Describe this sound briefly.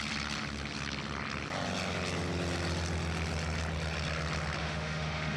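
Single-engine propeller planes (Van's RV homebuilt aircraft) running at high power as they take off and fly past in pairs. The engine pitch slides several times as each group passes.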